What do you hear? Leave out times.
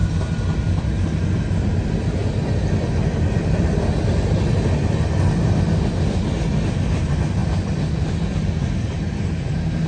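Freight train rolling past with a steady low rumble.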